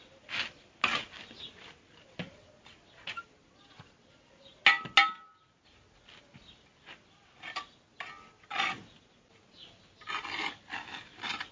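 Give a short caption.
Steel mason's trowel scraping and scooping cement mortar and tapping hollow clay bricks into place: an uneven string of clinks, scrapes and knocks.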